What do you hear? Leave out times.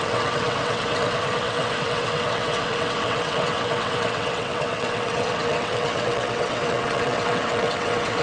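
Metal lathe running steadily with a constant hum.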